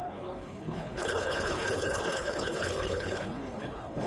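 Drink being sucked up through a straw: a noisy slurping gurgle that starts about a second in and lasts about two seconds, over faint restaurant chatter.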